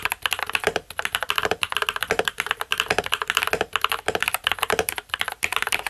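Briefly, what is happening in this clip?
TM680 mechanical keyboard with factory-lubed Gateron Milky Yellow Pro linear switches on a steel plate, with PE foam, case foam and the tempest mod, being typed on fast and continuously.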